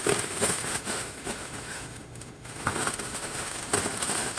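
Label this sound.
plastic bag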